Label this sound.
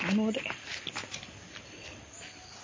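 voice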